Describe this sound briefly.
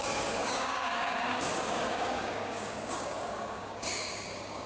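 Badminton rackets striking shuttlecocks.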